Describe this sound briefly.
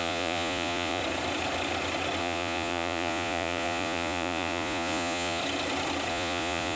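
A tractor-powered paddy thresher running steadily while rice sheaves are fed in: the tractor's diesel engine and the threshing drum make an even, unbroken drone with a fast pulsing low hum.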